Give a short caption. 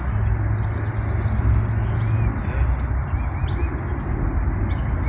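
Outdoor ambience: a steady low rumble and hiss with faint, scattered small-bird chirps.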